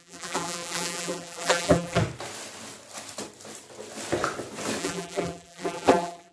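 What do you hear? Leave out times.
Thin clear plastic bag crinkling and rustling as it is pulled and worked off a cylinder vacuum cleaner's body. There are a few louder crackles and knocks along the way.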